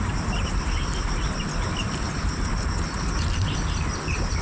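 Outdoor ambience: a steady high drone of insects with scattered short bird chirps.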